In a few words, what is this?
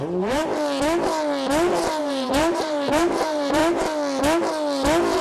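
car engine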